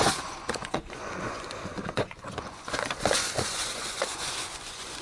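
Scattered sharp clicks and knocks, about half a dozen, with light rustling, as supplies are handled at a plastic toolbox.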